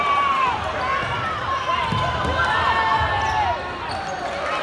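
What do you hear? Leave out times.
Live basketball game sound: the ball bouncing on the hardwood court, sneakers squeaking and players and spectators calling out. The sound cuts between plays a couple of times.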